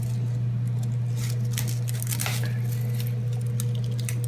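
Scissors snipping and handling a thin plastic strip: a few short sharp clicks and rustles, the strongest about one and a half seconds in and one more near the end, over a steady low hum.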